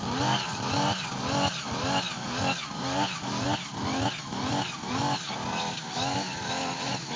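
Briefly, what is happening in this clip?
Backpack brush cutter's small petrol engine running as the cutter is swung through grass.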